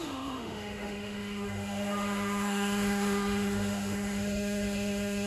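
Nitro engine of a Traxxas T-Maxx 2.5 RC truck revving up and falling back at the start, then running at a steady high-pitched idle with the truck close by.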